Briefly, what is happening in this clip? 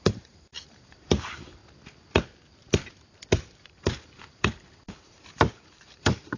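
Machete chopping dry wood.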